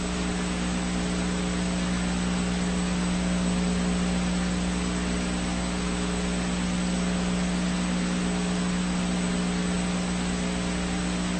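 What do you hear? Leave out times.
Steady electrical hum with an even hiss and a faint high whine, unchanging, with no race sounds in it.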